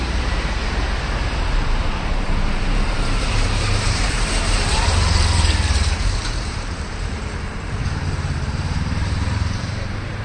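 Street traffic: a steady low rumble of road vehicles, with one passing close that swells through the middle and fades away.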